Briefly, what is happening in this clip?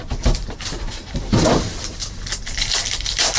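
Trading-card boxes and foil packs handled on a tabletop: scattered cardboard taps and knocks with crinkling wrappers.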